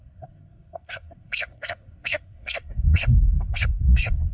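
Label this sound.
partridge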